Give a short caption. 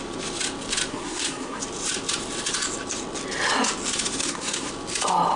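Paring knife cutting the skin off an apple in one long strip: a run of small, quiet, irregular crisp clicks and scrapes.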